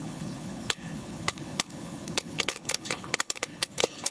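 Popcorn kernels popping in a hot metal pan: sharp, irregular pops, few at first and coming faster after about two seconds, over a steady hiss.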